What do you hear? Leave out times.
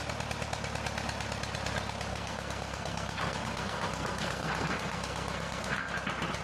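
International diesel crawler dozer's engine running steadily with a rapid chugging exhaust as the machine drives along, with occasional clanks from its tracks.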